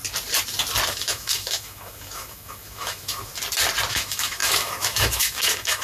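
Clear plastic packaging crinkling as fingers pick at and pull open the wrapping, a run of small sharp crackles with a quieter spell in the middle and a sharper crackle a little before four seconds in.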